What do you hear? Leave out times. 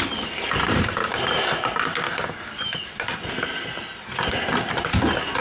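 Irregular clicks, knocks and light clatter of metal tools and parts being handled, with no steady machine running.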